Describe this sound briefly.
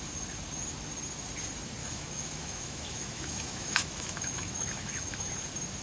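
A raccoon eating apple pieces on a concrete patio: scattered short crunches and clicks over a steady hiss.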